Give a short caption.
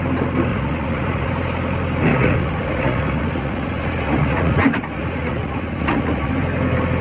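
JCB backhoe loader's diesel engine running steadily under the digging work, with several sharp knocks and scrapes as the bucket bites into earth and stones.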